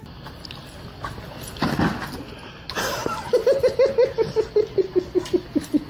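A person laughing hard from about three seconds in, a quick even run of 'ha' pulses that slowly fall in pitch. Before it come scattered knocks and rustling.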